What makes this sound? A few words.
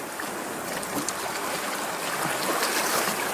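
ocean waves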